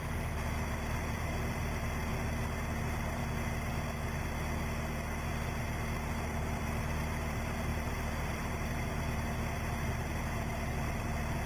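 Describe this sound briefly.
Cessna 172's engine and propeller droning steadily in cruise flight, heard from a camera on the wing strut out in the airstream.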